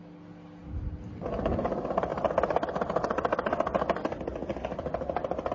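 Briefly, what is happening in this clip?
Skateboard rolling over paving tiles.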